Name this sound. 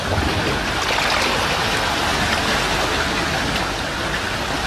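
water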